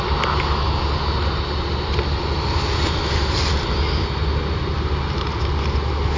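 Steady low outdoor rumble with a few faint clicks, and no distinct event standing out.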